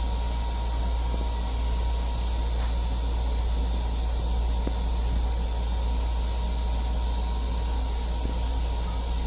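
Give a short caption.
Metro-North M7 electric railcar in motion, heard from inside its restroom: a steady low rumble under a steady hiss, with a faint steady tone.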